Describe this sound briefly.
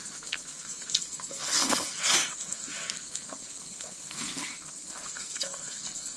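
Night insects chirring steadily in a fast, high, even trill.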